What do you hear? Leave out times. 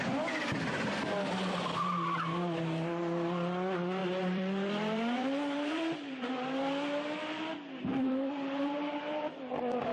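Audi Sport quattro S1 rally car's turbocharged five-cylinder engine, revved hard and rising and falling in pitch through repeated gear changes.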